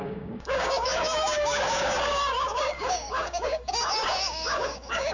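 Dogs barking at a stuffed toy tiger dangled in front of them, mixed with laughter. The barking and laughing start about half a second in and keep on in a dense, uneven run.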